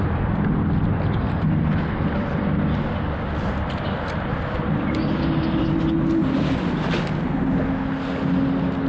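Wind rumble on the microphone and water against a kayak hull, under a low steady hum that shifts to a higher pitch about four and a half seconds in and settles on another pitch near the end, with a few faint clicks.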